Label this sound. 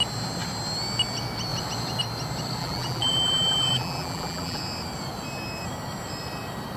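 RC airplane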